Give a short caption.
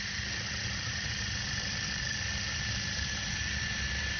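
Small electric motor spinning a homemade pen-tube drive shaft that turns an RC truck axle and its wheels. It runs briefly.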